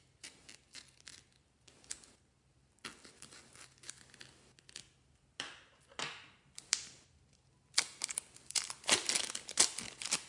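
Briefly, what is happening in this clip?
Plastic piping bags of slime crinkling and rustling as hands handle and squeeze them, pressing the slime out into a glass dish.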